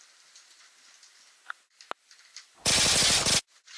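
A short burst of rapid automatic gunfire, under a second long, that starts abruptly about three seconds in and cuts off sharply. A single sharp click comes just before it.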